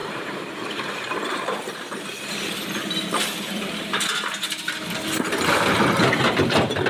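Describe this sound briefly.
SANY excavator's diesel engine running steadily under hydraulic load.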